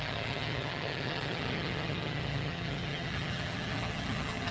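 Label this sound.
tractor engine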